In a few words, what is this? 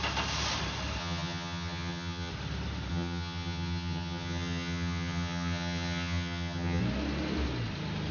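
car engine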